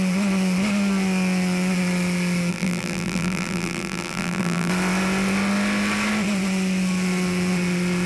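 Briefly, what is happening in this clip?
Praga R1T racing prototype's engine heard from inside the cockpit, its note climbing under throttle and dropping sharply at each gear change, again and again through the corners, over a steady hiss of wind and road noise.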